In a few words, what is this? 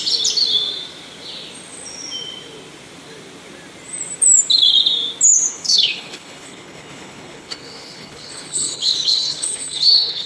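songbird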